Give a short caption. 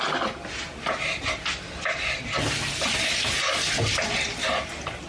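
Kitchen knife cutting raw beef on a wooden cutting board: irregular knocks and clicks of the blade against the board.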